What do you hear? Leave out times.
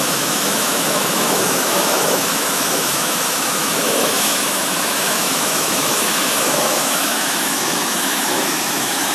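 Steady hiss of water spraying from a nozzle onto a car's waxed paintwork.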